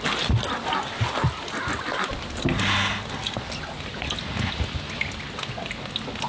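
Rain dripping: scattered light drips and taps, irregular and fairly quiet.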